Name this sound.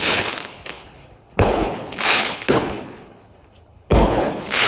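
firework cake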